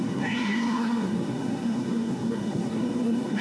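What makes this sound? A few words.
cat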